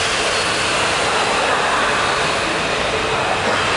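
Tokaido Shinkansen train running on the track by the platform: a steady rush of wheel and air noise.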